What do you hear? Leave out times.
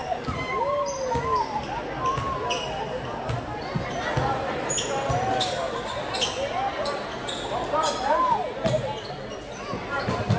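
Basketball dribbling and sneaker squeaks on a hardwood gym floor under steady crowd chatter in a large echoing hall.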